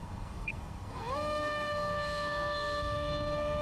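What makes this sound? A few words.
RC plane motor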